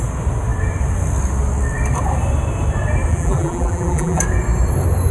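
Steady low rumble of vehicle engines and traffic, with a single sharp click about four seconds in.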